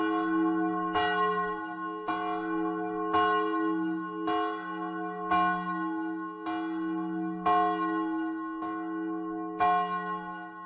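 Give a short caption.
Bronze church bells of St. Jakobus in Tiffen ringing, with a steady hum sustained beneath the clapper strikes.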